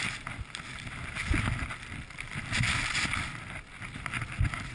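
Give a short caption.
Skis hissing through deep powder snow in a run of turns.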